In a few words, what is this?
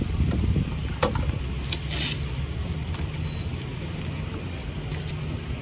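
bug deflector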